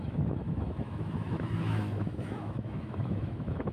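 Vehicle engine and road noise heard while travelling along a street, steady throughout, with a louder swell about halfway through.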